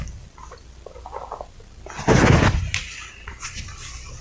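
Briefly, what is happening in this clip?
Handling noise on a phone's microphone.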